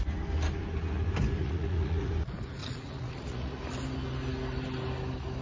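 Street traffic: a motor vehicle running nearby, a low rumble that settles into a steady engine hum about two and a half seconds in.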